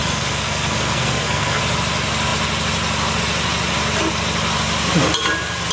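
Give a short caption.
Chopped tomatoes sizzling in hot ghee in a cooking pot.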